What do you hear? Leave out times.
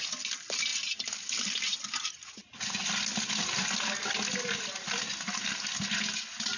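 Small live fish in a little water spilling out of a metal pot: wet splashing and slapping with many small clicks as the fish slide and flop against the metal and each other.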